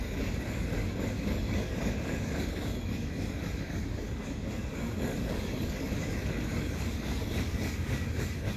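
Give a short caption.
Freight cars rolling past at speed: a steady low rumble of steel wheels on the rails, with irregular clicks as the wheels cross the rail joints.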